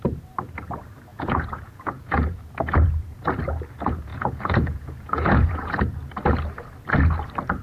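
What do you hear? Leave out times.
Small choppy waves lapping and slapping against a kayak hull right at the microphone.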